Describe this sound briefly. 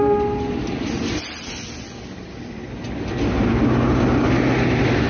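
Diesel locomotive's horn sounding two blasts.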